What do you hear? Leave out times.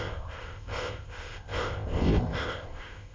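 Rapid, heavy breathing.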